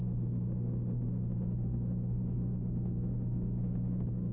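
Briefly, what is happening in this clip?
Aquarium water pump's loud, steady low hum, heard through the water by a submerged camera's microphone.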